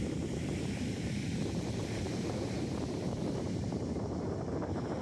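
Wind blowing on the microphone, a steady low rush, over the wash of ocean surf breaking on the beach.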